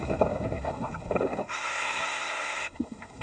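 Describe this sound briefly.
Scuba diver breathing underwater through a regulator.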